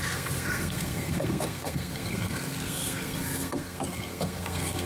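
A double-bladed paddle working a plastic (polyethylene) canoe through the water: strokes dipping and splashing, with about half a dozen sharp knocks spread over the strokes. A steady low hum runs underneath, and faint bird chirps come and go.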